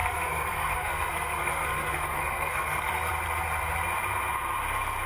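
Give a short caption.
Light modified pulling tractor's engine idling steadily and loudly, heard up close from the tractor itself.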